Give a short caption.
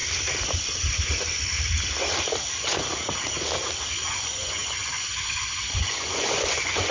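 Night chorus of insects and frogs, a steady high-pitched trilling, with scattered soft clicks and rustles of footsteps moving through undergrowth.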